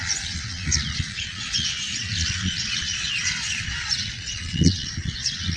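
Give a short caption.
Small birds chirping and twittering throughout.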